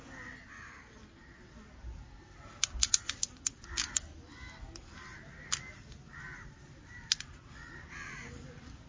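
Crows cawing repeatedly in short, rough calls. A cluster of sharp clicks and crackles about three seconds in, with a couple more later, comes from the thin plastic cups being handled.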